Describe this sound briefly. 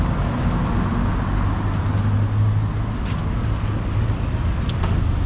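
A steady low motor hum under general outdoor noise.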